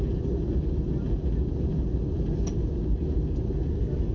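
Steady low roar of cabin noise in an Airbus A320-233 in flight, heard from a window seat over the wing: its IAE V2500 turbofans and the rush of air along the fuselage. There is a brief click about two and a half seconds in.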